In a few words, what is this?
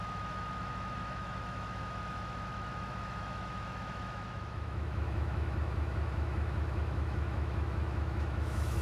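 diesel train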